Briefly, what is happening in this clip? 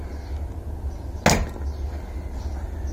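Axe splitting a log on a wooden chopping block.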